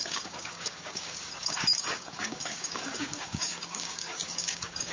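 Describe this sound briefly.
A Norwegian Elkhound–Keeshond puppy and a boxer play-wrestling.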